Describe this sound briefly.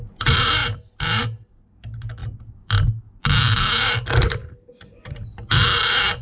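Hammer blows and taps on a thin metal sheet clamped in a steel bench vise.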